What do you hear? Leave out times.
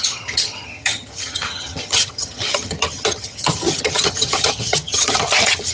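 Irregular clicks, clinks and rustling of hands and a socket tool working among engine-bay hoses.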